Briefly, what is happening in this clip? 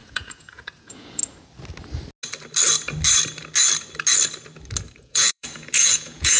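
Socket ratchet wrench clicking as bolts on a hydraulic PTO housing are run down.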